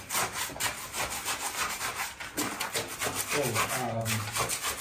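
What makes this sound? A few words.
wood scraping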